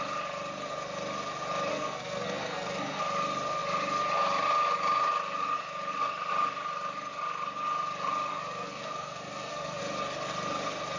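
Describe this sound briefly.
Electric fret saw (scroll saw) with a pin-end blade running and cutting through MDF: a steady mechanical buzz with the blade's rapid even strokes underneath.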